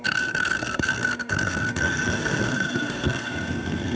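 A steel blade pressed against a slowly turning 20-inch wet sandstone grinding wheel, a rough grinding scrape that starts suddenly a moment in and carries on steadily, with a steady high tone and scattered clicks. Under it is the hum of the treadmill DC motor that drives the wheel, which is drawing more current under the load.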